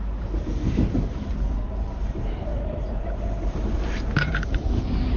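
Passenger train running along the track, heard from inside the carriage as a steady low rumble of wheels on rails. About four seconds in, a brief high squeal with a few clicks.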